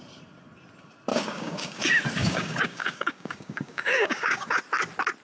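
A sudden rush of noise starting about a second in, with excited shouting and rapid bursts of laughter over it.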